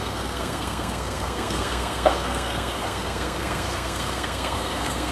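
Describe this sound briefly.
Marinated boneless chicken pieces deep-frying in hot oil: a faint, steady sizzle of bubbling oil.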